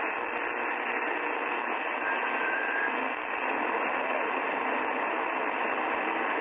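Early-1940s Emerson five-tube AM radio's speaker hissing with steady static, a very weak station buried in the noise. A faint whistle rises briefly through the static about two seconds in.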